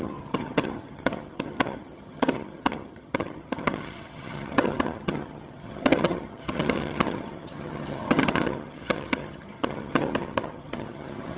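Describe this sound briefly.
Fireworks display.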